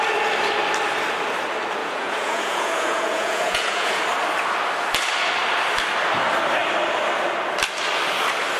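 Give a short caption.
Ice hockey rink sounds: shouting voices echo over the ice, with scattered clacks and knocks of sticks, puck and boards.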